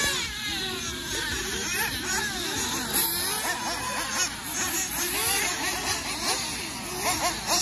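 Several gas-powered nitro RC buggy engines revving up and down as the cars race around the track, a tangle of overlapping rising and falling whines.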